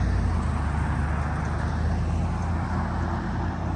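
Steady road traffic noise: cars driving on the road, a constant low rumble with tyre hiss.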